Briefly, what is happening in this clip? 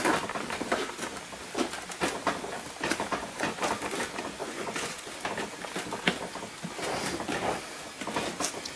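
Handling noise of a foam-board panel being fitted and pressed onto a 3D printer's frame: irregular light taps, rubs and crinkles.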